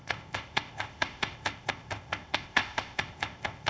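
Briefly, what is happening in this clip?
Large kitchen knife chopping garlic and ginger finely on a wooden cutting board.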